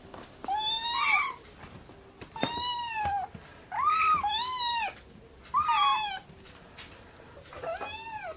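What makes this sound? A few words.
kitten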